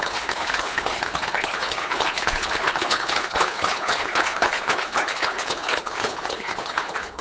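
Audience applauding: dense, steady clapping from a roomful of people that dies away near the end.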